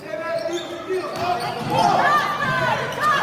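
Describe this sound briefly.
Basketball game in a large hall: a ball bouncing on the court among players' voices.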